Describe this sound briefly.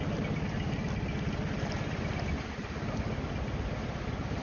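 Small dinghy's outboard motor running steadily at low speed, a fast even low rumble.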